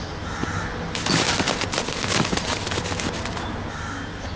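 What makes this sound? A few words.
rooster wings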